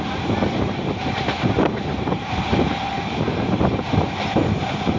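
Indian express train running at speed, heard from an open coach doorway: a steady rumble of wheels on the rails with frequent knocks and rattles from the coach.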